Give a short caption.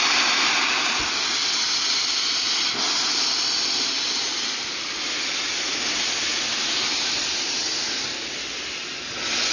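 Steam locomotive 34067, an air-smoothed Bulleid Battle of Britain class Pacific, hissing loudly as steam blows from its open cylinder drain cocks.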